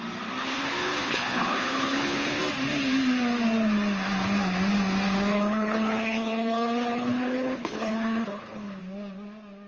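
Renault Clio rally car's four-cylinder engine driven hard past at close range. The note climbs as the car approaches, sags as it slows for the bend in the middle, then climbs again as it accelerates away. There are two sharp cracks, one early and one near the end.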